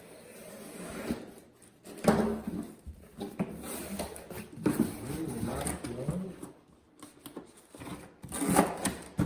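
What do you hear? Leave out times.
Cardboard shipping box being cut open with a box cutter and its flaps pulled apart: irregular scraping, tearing and rustling of cardboard and packing tape, with a few sharp knocks.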